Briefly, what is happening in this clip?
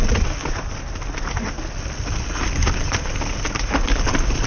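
Mountain bike riding down a dirt singletrack: a steady low rumble of wind and tyre noise on the helmet camera's microphone, with frequent short knocks and rattles from the bike over rough ground.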